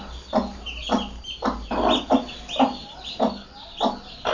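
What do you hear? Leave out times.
Broody mother hens clucking in rapid short calls, a food call to their chicks, mixed with sharp taps of beaks pecking at a plate.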